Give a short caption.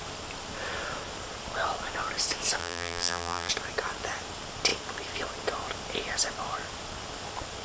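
A person talking in a whisper, a steady flow of breathy, unvoiced words with sharp hissing s sounds.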